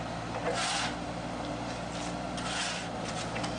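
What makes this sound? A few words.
excavator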